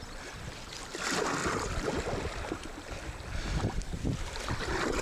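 Choppy river water slapping and splashing against a wooden dugout canoe's hull, with wind buffeting the microphone.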